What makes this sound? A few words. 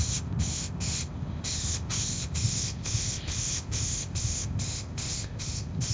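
spray paint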